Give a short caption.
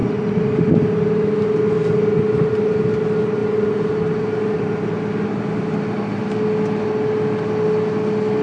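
Engine of a field picking machine running steadily with a constant hum.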